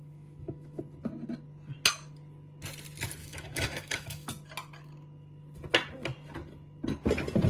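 Ceramic dishes and wooden chopsticks clinking and rattling in a kitchen drawer as a bowl is lifted out and chopsticks are picked from a cutlery tray. The drawer slides shut near the end.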